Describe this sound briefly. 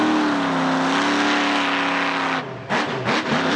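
Monster truck engine revving up and down over and over as the truck drives and slides on grass.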